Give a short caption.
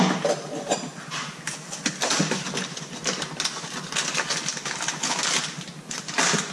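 Kitchen handling noises: scattered clicks and light knocks of utensils and containers being moved.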